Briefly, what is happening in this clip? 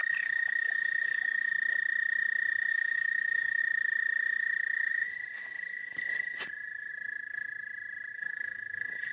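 Toads at a pond trilling in their spring breeding chorus.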